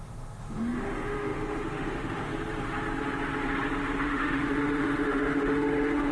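Union Pacific steam locomotive whistle sounding one long chime blast of several tones at once. It starts about half a second in, bends up slightly in pitch as it opens, and cuts off sharply near the end.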